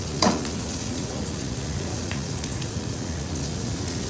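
Sliced onions sizzling in hot oil in a steel pot as they brown, stirred with a wooden spoon; one brief knock about half a second in.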